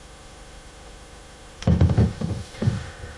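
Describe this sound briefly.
Clicks and knocks of a plastic portable blender jar being handled and lifted off its motor base.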